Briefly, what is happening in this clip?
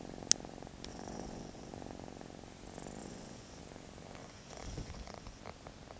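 British Shorthair kitten purring steadily while asleep.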